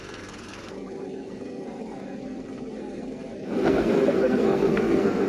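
A vehicle engine running steadily, with a crowd's voices and commotion; it gets much louder about three and a half seconds in and cuts out briefly near the end.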